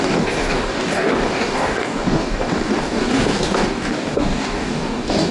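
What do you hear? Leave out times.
E-mountain bike ridden along a forest trail: tyres rolling over dirt and fallen leaves, with frequent sharp knocks and rattles from the bike going over bumps.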